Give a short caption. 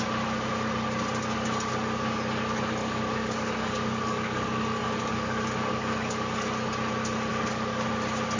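Plastic film agglomerator (densifier) for PP/PE film running: a loud, steady machine hum with several steady tones.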